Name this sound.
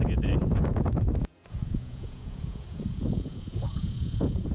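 wind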